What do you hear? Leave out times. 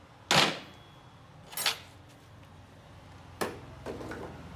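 Metal hand tools such as wrenches clanking as they are put down among other tools, four separate knocks.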